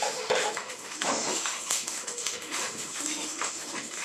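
Spatula stirring and turning rice in a hot frying pan: a steady sizzle broken by irregular scrapes and taps of the spatula against the pan.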